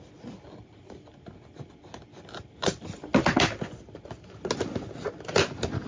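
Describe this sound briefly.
Hands handling and opening a cardboard Nendoroid figure box.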